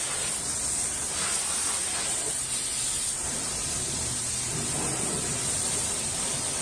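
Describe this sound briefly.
High-pressure washer jet spraying water onto a truck cab's panels, rinsing off the foam: a steady hiss of spray.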